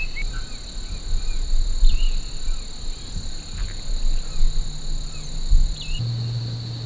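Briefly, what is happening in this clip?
Insects, crickets by their sound, trilling steadily at two high pitches.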